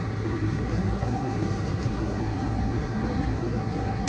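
Steady low background rumble with a faint steady hum. A single sharp click about four seconds in, as the cloth-wrapped tip of a flathead screwdriver is set against the plastic grab-handle cover of the car's door panel.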